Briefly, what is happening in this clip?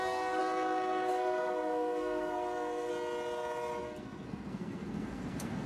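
Freight locomotive's Nathan K5HL five-chime air horn sounding a chord.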